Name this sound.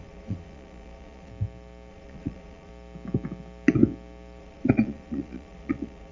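microphone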